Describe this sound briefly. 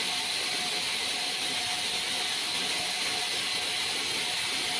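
Vertical band sawmill running, its blade ripping lengthwise through a pine log. It makes a loud, steady, even hiss with a faint steady hum beneath, and it does not break.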